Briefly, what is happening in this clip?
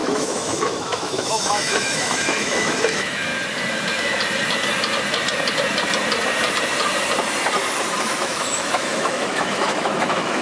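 Narrow-gauge steam train pulling out.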